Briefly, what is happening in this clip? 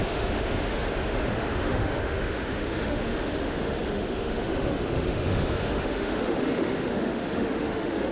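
Lake waves breaking and washing over a pebble beach in a steady rush, with wind buffeting the microphone.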